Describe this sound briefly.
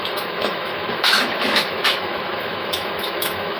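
Clicks and knocks of a plastic jar and its lid being handled.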